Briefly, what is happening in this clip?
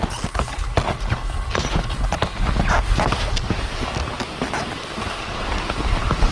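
Crunching and swishing of touring skis climbing through snow, with irregular clicks from ski poles planting into the snow, over a low rumble.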